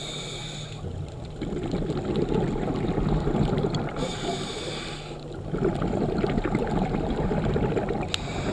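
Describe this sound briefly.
Scuba regulator breathing underwater.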